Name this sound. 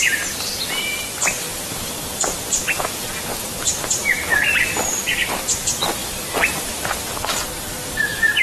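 bird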